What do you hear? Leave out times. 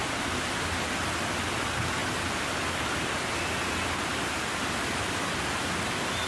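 Steady rushing noise that holds at one level throughout.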